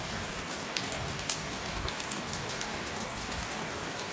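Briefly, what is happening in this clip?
Steady rain falling on a wet tiled rooftop, an even hiss scattered with many sharp drop and splash clicks.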